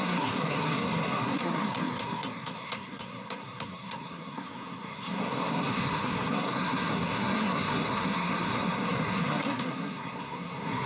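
Gas brazing torch flame roaring steadily on a copper refrigerant pipe joint at the compressor, softening briefly twice. About two seconds in comes a quick run of roughly ten sharp clicks, about four a second, and one more click near the end.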